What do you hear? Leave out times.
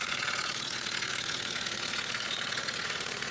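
Tractor-PTO-driven OXXN OX-8100 wood chipper running and chipping a branch drawn in by its hydraulic power-feed rollers, over the tractor's engine.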